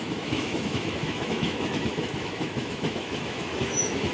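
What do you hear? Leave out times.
Passenger train coaches rolling past close by at a steady pace: a continuous rumble of steel wheels on the rails, with the clickety-clack of wheels over rail joints.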